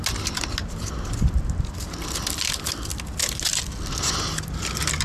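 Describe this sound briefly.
Copper winding wire and its paper insulation being pulled by hand out of a scrap transformer's tightly packed winding layers.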